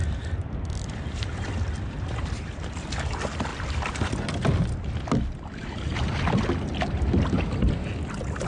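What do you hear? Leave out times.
Wind rumble on the microphone and water against a kayak hull as a hooked coho salmon is reeled in on a spinning reel.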